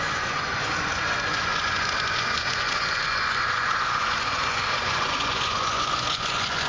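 HO scale model diesel locomotives and freight cars rolling past on the track: a steady whirring whine from the motors and gears over a rattle of wheels on rail.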